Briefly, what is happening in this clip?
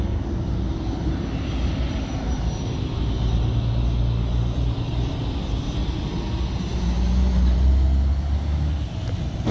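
Steady low rumble of road and engine noise from a vehicle travelling along a highway amid truck traffic.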